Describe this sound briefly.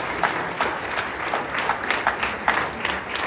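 Audience applause.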